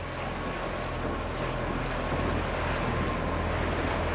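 Small outboard motor running steadily as a dinghy crosses the water, with water rushing past and wind on the microphone.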